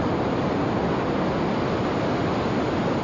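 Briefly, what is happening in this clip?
Ocean surf washing onto a sandy beach: a steady, even rush of waves with no single break standing out.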